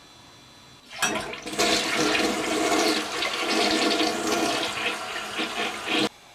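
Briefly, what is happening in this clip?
A toilet flushing.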